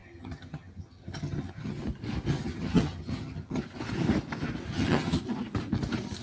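An overstuffed nylon duffel bag being pressed and tugged to get it closed: irregular fabric rustling, scrapes and soft knocks, with a louder knock about two and a half seconds in.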